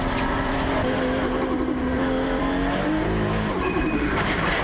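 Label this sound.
race car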